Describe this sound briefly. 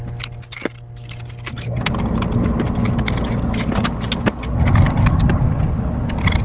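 Metal clinks and rattles of a band-type piston ring compressor being handled and fitted around a piston.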